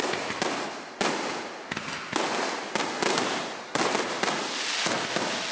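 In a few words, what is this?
fireworks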